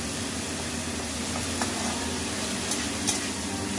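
Onion, garlic and ginger paste sizzling steadily in hot oil in a kadai, with a few light scrapes and taps of a metal spatula as it is stirred.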